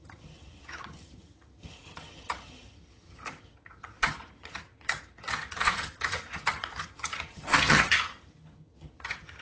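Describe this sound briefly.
Puppy nosing and pawing at a plastic Dog Brick puzzle feeder on a tile floor to get at kibble.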